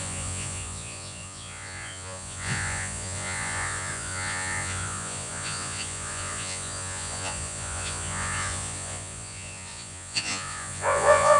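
An animal calling outdoors: a short run of calls near the end is the loudest sound, with fainter calls around three and a half seconds in. A knife knocks once on the granite slab just before the loudest calls.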